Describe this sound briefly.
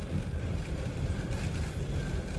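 New York City subway train heard from inside the car while running: a steady low rumble of wheels on track, with thin high squealing tones that come and go and a few sharp clicks.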